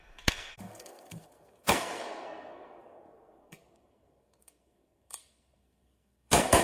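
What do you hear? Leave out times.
Maxim Defense MDX 508 rifle firing 7.62x39 rounds.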